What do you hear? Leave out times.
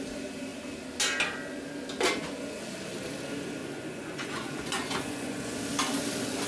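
Chicken frying and sizzling for an order, with frequent sharp clicks and knocks of a metal utensil stirring and turning it in the pan or on the griddle.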